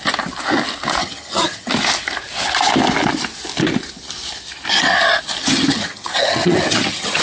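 Fallen green-husked walnuts being picked up and dropped into a plastic bucket: irregular knocks and thuds among rustling of dry grass and leaves, with footsteps on dry ground. The loudest knock comes near the end.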